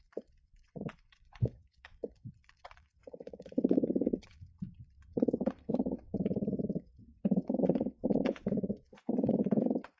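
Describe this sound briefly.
Croakers calling underwater, heard through a hydrophone.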